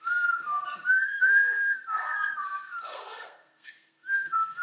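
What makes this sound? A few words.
parrot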